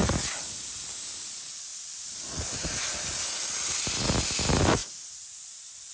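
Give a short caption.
Air hissing out of a Land Rover's tyre valve as the tyre is let down.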